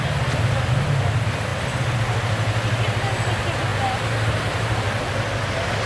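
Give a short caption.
Public fountain's many water jets splashing steadily into the basin, a constant rushing hiss, with the chatter of a crowd mixed in and a low steady hum underneath.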